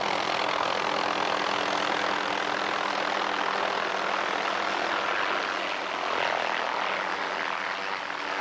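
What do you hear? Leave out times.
Hughes 500 light helicopter's rotor and engine.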